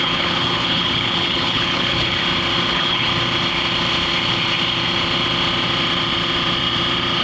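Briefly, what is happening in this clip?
An engine running steadily, with a constant high whine over a lower hum.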